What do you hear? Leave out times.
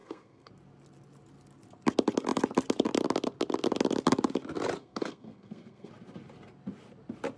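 Long fingernails tapping and scratching fast and hard on a windowsill right at the microphone.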